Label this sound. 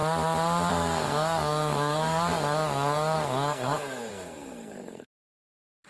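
chainsaw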